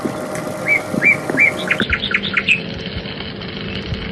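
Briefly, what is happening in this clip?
Small birds chirping in quick repeated trains of high notes, over the occasional clack of a spatula stirring tomato masala in a pan.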